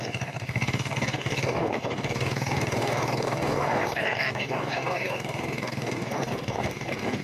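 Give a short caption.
Small motorcycle engine running steadily while riding, its low hum swelling and easing slightly with the throttle.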